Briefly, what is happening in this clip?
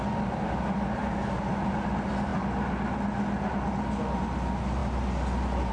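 Tram running steadily along the track: a constant rumble of wheels on rail with a steady low hum and a higher whine over it.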